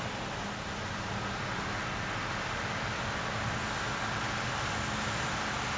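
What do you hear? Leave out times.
Combine harvester at work harvesting wheat.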